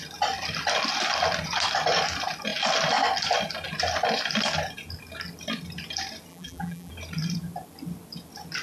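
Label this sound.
rain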